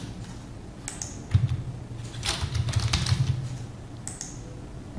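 Typing on a computer keyboard in short runs of keystrokes, the busiest about two to three seconds in.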